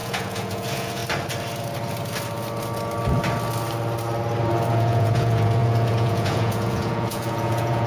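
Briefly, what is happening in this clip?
Hydraulic baler's pump running with a steady hum while the ram pushes a compressed bale of mattress springs out of the chamber, the steel spring wire crackling and clicking as it scrapes along.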